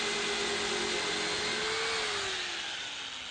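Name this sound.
jigsaw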